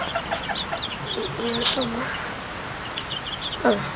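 Chickens clucking, with a few low, gliding calls in the middle, over runs of rapid high chirping that come and go several times.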